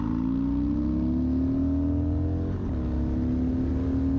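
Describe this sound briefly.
Harley-Davidson Dyna Twin Cam V-twin through a Bassani Road Rage 3 two-into-one exhaust, accelerating on the road.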